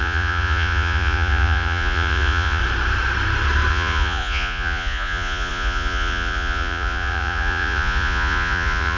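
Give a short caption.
Onboard sound of a go-kart running at race pace.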